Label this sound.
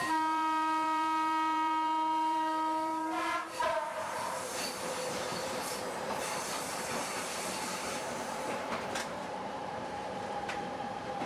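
train horn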